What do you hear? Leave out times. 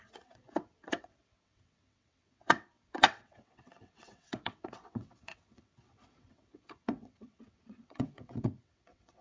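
Handling noises from an Ohuhu electric pencil sharpener with its motor off.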